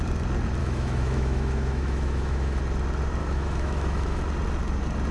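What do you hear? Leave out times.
Wind buffeting and road rumble on the microphone of an action camera moving along a paved road, a steady low rumble.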